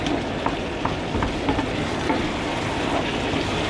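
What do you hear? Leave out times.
Mushrooms, onions and tomato frying with a steady sizzle in a cast-iron pot as a wooden spoon stirs them, with scattered light knocks and scrapes of the spoon against the pot.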